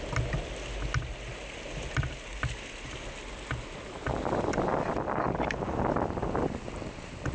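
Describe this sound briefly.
Outdoor background noise picked up by a handheld camera while walking: a low rumble with scattered light clicks.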